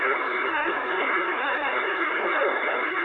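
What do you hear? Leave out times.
Steady hiss of band static from a Uniden Bearcat CB radio's speaker on AM channel 28 (27.285 MHz).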